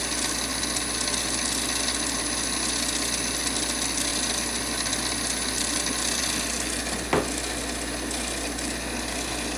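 Pioneer CT-M55R cassette changer's mechanism running through its rewind-all cycle, loading and rewinding cassettes in turn: a steady mechanical running noise with a sharp click about two-thirds of the way in and a fainter click near the end.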